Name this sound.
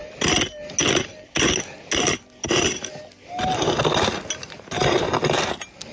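digging tool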